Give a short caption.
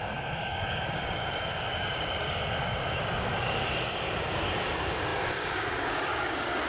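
Two F-35B Lightning II jets, each with a single Pratt & Whitney F135 engine, on a slow short-landing approach: a steady jet roar that grows louder as they close in, with a whine that slowly falls in pitch.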